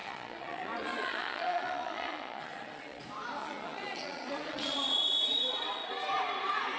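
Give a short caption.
Futsal ball being kicked and bouncing on a hard indoor court, with players and spectators shouting in a large, echoing gym.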